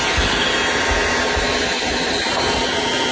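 Electric heat gun blowing steadily, a constant fan hiss, with a few faint ticks over it.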